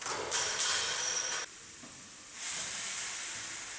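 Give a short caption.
Hissing from slaughterhouse carcass-processing equipment over a steady background hiss.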